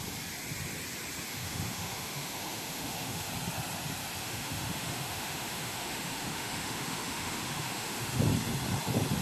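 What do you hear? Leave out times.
Steady rushing of water from a man-made waterfall spilling down terraces of stacked rock into a pool.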